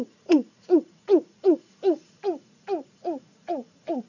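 A girl's voice making quick, repeated gulping noises for a doll drinking, about three a second. Each is a short voiced call falling in pitch, and they grow softer as they go on.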